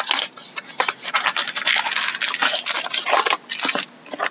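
A small cardboard box of trading cards being torn open and its foil-wrapped card packs pulled out: a steady run of irregular crinkling, tearing and rustling.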